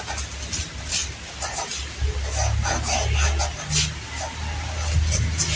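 Pencil writing on paper: faint, short scratching strokes of the lead across the page as a word is written out. A low hum sets in about two seconds in.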